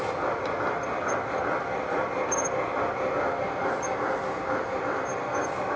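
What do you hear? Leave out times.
Gauge 1 model freight cars and caboose rolling past on the track: a steady rolling rumble, with a few faint, brief high squeaks from the wheels on the curve.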